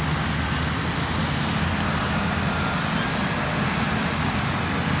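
Parkzone Corsair RC plane's electric motor and propeller giving a faint high whine as it flies overhead, over a steady rumble of wind on the microphone.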